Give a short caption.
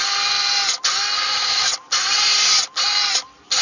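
Dyson V15 Detect cordless stick vacuum running.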